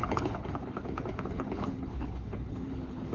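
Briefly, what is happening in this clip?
Kobelco SK75SR-3E 7.5-tonne excavator's diesel engine running while the arm and bucket are worked, its sound swelling and easing as the hydraulics take load.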